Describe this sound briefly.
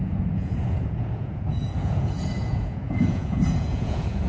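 Freight train of multilevel autorack cars rolling past, a steady low rumble of wheels on rail. High-pitched wheel squeal comes and goes several times over it.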